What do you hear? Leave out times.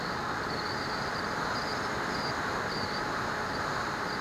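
Bixler model plane in flight, heard through its onboard camera's microphone: a steady rush of airflow with the constant hum of its electric motor and propeller.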